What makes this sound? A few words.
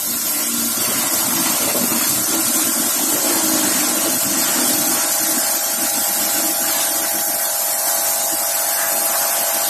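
spray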